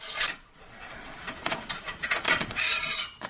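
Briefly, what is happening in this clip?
Metal scraping and rubbing on an exhaust midpipe as a coupler clamp is worked onto a pipe joint by hand, with scattered clicks.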